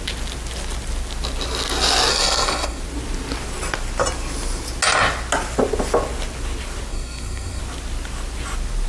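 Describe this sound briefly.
A pencil scraping across paper as a line is drawn along the steel blade of a combination square.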